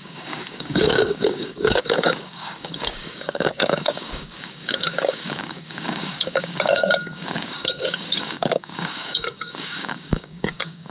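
Metal camping cookware being handled: an aluminium pot and a steel mug clinking and knocking irregularly, with a cluster of sharper knocks about a second in and again near the middle.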